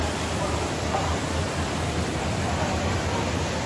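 Steady din of a busy exhibition hall: an even rush of noise with indistinct voices in it and a low hum underneath.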